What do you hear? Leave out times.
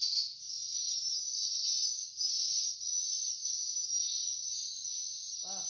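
Edible-nest swiftlets twittering in a dense, unbroken chorus of high chirps.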